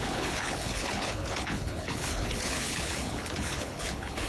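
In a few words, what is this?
lizard claws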